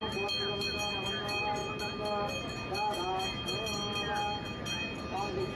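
A man's voice chanting in short phrases over a steady high-pitched ringing tone.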